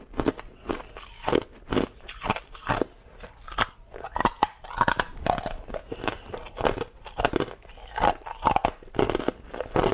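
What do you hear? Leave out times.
Clear hard ice being bitten and chewed close to a lapel microphone.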